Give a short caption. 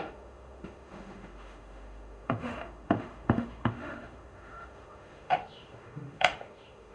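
Kitchen prep clatter: scattered knocks and clinks of a glass mixing bowl, utensils and ceramic dishes on a wooden table.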